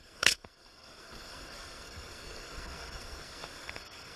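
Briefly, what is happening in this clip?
Fast, muddy flood water rushing steadily around a whitewater canoe as it is paddled downstream.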